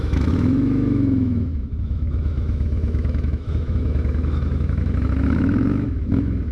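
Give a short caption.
Harley-Davidson Night Train's V-twin engine pulling away and accelerating through the gears, its pitch climbing and dropping back several times with the shifts.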